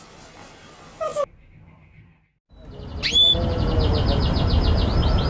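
Channel intro soundtrack: after about a second of dead silence, a rising swish and then a rapid, high chirping trill of birdsong over a low, rushing background hiss.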